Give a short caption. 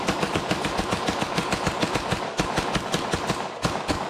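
B&T APC9K Pro semi-automatic 9mm pistol being fired.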